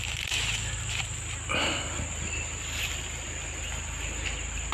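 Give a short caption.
A few sharp clicks and a brief rustle as freshly dug sweet potatoes are handled in loose soil.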